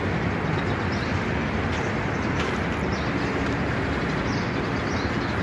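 Steady outdoor ambient noise, an even rush with a few faint bird chirps.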